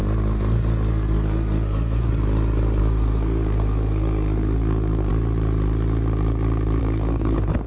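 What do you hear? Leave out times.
Honda CBR1000RR SC77's inline-four engine idling steadily through an Akrapovič exhaust system.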